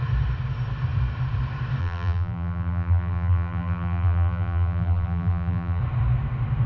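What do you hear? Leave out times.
A car being driven, with a steady low rumble of engine and tyre noise.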